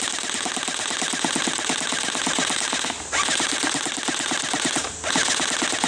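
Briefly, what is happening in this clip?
Airsoft Thompson submachine-gun replica firing rapid full-auto bursts of BBs.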